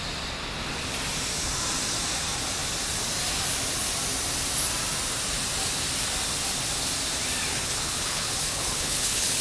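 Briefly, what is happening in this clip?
Steady factory-floor noise of a car assembly line.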